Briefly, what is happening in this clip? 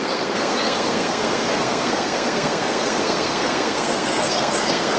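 Fast, muddy river rushing steadily over a riffle.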